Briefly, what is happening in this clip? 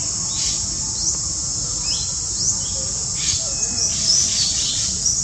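Outdoor ambience of small birds chirping, short quick calls repeated all through, over a steady high-pitched hiss.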